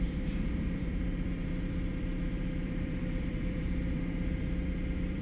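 A steady low mechanical hum, like an engine or machine running, unchanged throughout.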